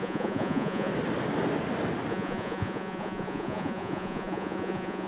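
Sea surf breaking and washing over a rocky shore: a steady rush of white water.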